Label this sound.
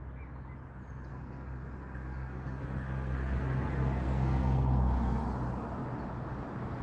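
diesel locomotive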